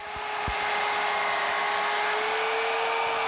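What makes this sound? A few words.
file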